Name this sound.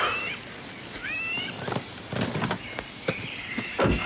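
forest ambience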